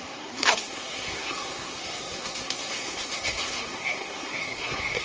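Swish of a carp rod being cast about a second in, followed by faint fine ticking as line pays out. Birds chirp faintly in short calls throughout.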